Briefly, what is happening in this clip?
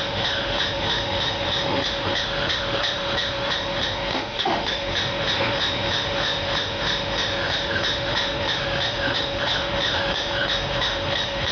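Battery-powered plush walking toy dog's gear motor running.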